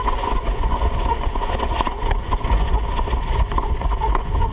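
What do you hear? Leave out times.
Mountain bike running fast downhill on a dirt trail, heard from a handlebar-mounted camera: a steady rumble of wind and tyre noise, with frequent small rattles and knocks as the bike goes over bumps.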